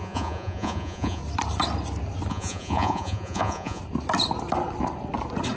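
Handball rally: a rubber handball slapped by hand and smacking off a concrete wall and court, about six sharp smacks, two close together near one and a half seconds in and the rest spread over the next three seconds.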